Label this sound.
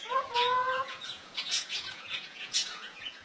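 parrot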